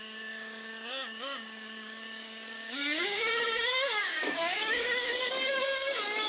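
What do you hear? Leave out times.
Radio-controlled monster truck's motor revving up and down in repeated bursts, its pitch sweeping up and falling back.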